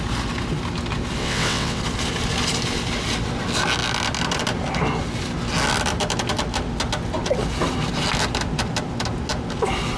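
Spin-on oil filter being twisted by hand through a rag on a Ford 5.8 L (351) V8, making rubbing and scraping sounds, with a run of quick clicks in the second half.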